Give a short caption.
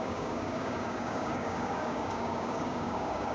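Calgary CTrain light rail train running: steady running noise with faint whining tones that slowly slide in pitch.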